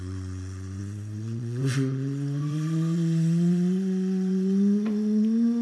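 An adult's voice humming one long buzzing note that climbs steadily in pitch, an engine-like drone while a spoonful is brought to the baby, cut off suddenly at the end.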